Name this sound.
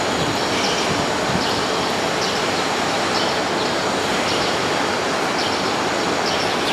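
ambient noise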